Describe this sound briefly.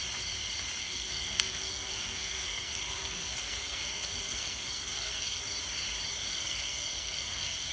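Steady chorus of night insects chirping: several high trills at once, one of them pulsing rapidly.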